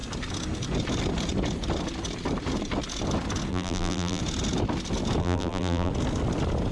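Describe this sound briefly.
Mountain bike riding down a trail: tyre noise and rattling over rough ground.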